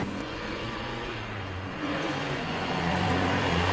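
Opel Manta 400 rally car's engine running hard on a stage, its note changing pitch a couple of times and growing louder as it comes closer.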